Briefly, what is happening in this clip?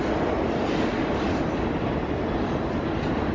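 New York City subway train pulling out of an underground station and running into the tunnel: a loud, steady rumble of cars and wheels with a continual clatter over the rail joints.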